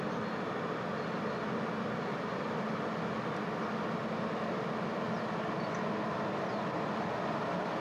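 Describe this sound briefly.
NSW TrainLink Xplorer diesel multiple unit standing and idling.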